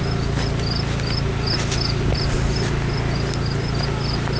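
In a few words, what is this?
cricket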